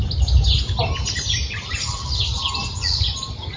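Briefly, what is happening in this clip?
Several birds chirping and calling continuously.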